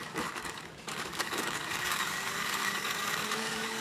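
The lid of a countertop blender knocks into place. About a second in, the motor starts and runs steadily, blending taro milk.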